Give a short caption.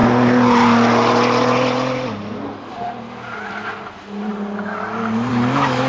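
Nissan R35 GT-R's twin-turbo V6 driven hard past the listener several times, revving up through the gears and dropping in pitch as it lifts off for corners.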